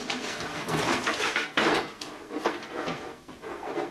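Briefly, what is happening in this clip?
Car wiring loom being pulled through the bulkhead from inside the car: irregular rustling and scraping of the bundled wires and plastic connector blocks.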